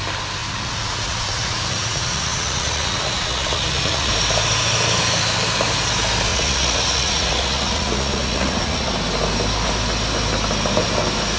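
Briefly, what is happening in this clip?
Concrete mixer truck's diesel engine running steadily.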